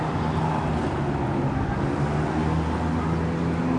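An engine running steadily at low revs, a low hum made of a few steady pitches that shift slightly near the end.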